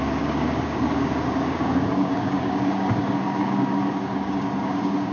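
Worn car wheel bearing humming steadily as the car rolls along the road, a drone of a few held tones over tyre noise.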